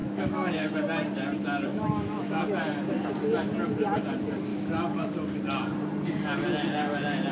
Piazza Sordello 46100 Mantua, Italien - People
recorded with iPhone 4s, Hindenburg Field Recorder